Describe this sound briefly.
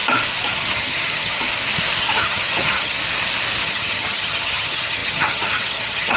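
Fried chicken pieces sizzling in a hot non-stick wok with sauces and spring onions, a steady hiss. A metal spatula tosses them, scraping and tapping the pan now and then.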